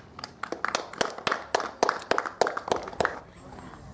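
Scattered hand clapping from a small group, irregular claps for about three seconds, stopping shortly before the end.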